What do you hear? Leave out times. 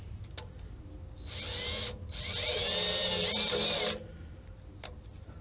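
Cordless drill boring a hole through the outer door of a gas water heater. It runs in several trigger bursts.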